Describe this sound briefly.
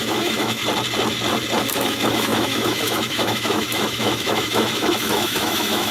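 Small electric motor of an egg-decorating spinner running steadily, turning the egg with an even rhythmic rattle.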